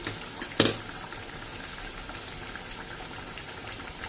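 Pestiños frying in hot oil in a pan on low heat: a faint, steady bubbling hiss. A single sharp clink about a second in.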